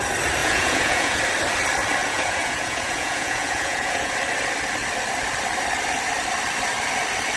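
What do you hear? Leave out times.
Woodworking machinery running: a loud, steady mechanical noise that switches abruptly to a different character several times.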